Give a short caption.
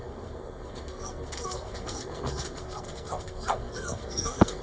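Young pet rats lapping soy baby formula from a glass bowl.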